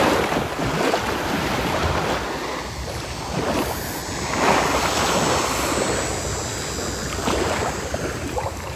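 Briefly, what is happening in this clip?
Calm shallow seawater sloshing and lapping at close range, with wind on the microphone.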